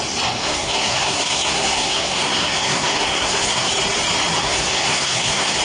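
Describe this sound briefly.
Steady steam hiss from Durango & Silverton K-28 steam locomotive No. 473 as it is turned on the turntable.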